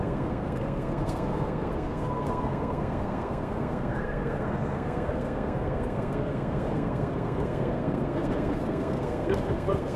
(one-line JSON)
{"title": "Frankfurt Hauptbahnhof 1 - Halle 24. April 2020", "date": "2020-04-24 15:30:00", "description": "In the hall on the 24th of April there are more voices than the last time, more people are going through the hall into the station. Is this audible? In the end of this recording a beggar is asking for money. I will meet him again at the airport, something like one hour later...", "latitude": "50.11", "longitude": "8.66", "altitude": "110", "timezone": "Europe/Berlin"}